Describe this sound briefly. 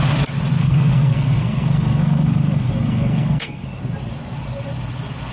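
Gas stove burner running with a steady low rumble under a simmering pan.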